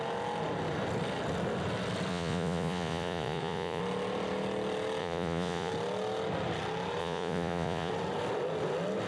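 Several demolition derby cars' engines revving up and down, their pitch rising and falling again and again over a steady din of engines.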